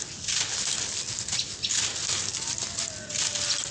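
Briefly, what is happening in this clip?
Hands crushing and crumbling clumps of dry sand-cement, a dense, irregular run of gritty crunches and crackles with grains and dust pouring through the fingers.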